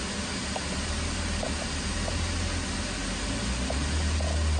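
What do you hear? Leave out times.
Cabin sound of a Porsche Macan's turbocharged EA888 four-cylinder under way.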